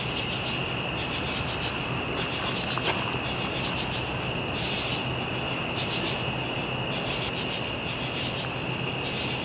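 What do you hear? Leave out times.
Night insect chorus.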